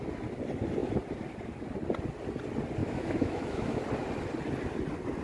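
Choppy sea waves breaking and washing over a rocky shore, with strong wind buffeting the microphone.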